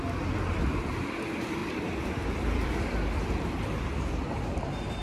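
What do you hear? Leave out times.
Street traffic noise.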